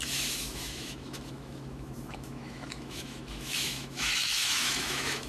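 Plastic salad clamshell being handled and slid across the table into place: a short, loud rustling scrape about four seconds in, after softer handling rustles. A low steady hum lies underneath.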